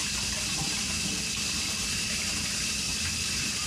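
Kitchen sink faucet running steadily as hands are rinsed under it. The water shuts off abruptly at the very end.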